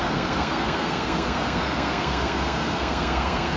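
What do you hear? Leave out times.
Steady rushing of river water, even and unbroken, with one sharp click late on.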